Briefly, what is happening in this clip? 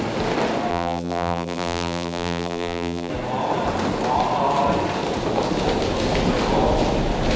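A tunnel boring machine's cutterhead grinding through a concrete portal wall at breakthrough: a steady, noisy rush of cutting, falling debris and water.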